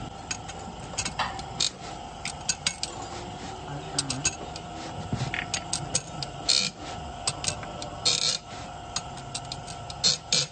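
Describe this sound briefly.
Irregular sharp metallic clinks and knocks of hand tools and a steel bar against a bare Toyota engine block and crankshaft, over a steady hum.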